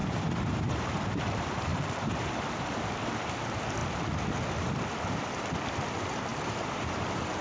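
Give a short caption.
Shallow stream water rippling over its bed in a steady rush.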